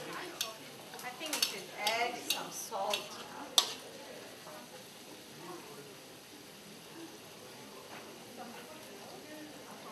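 A metal spatula scrapes and knocks against a steel wok as chicken is stir-fried in oil, over a low frying sizzle. A sharp clank of the spatula on the wok comes about three and a half seconds in.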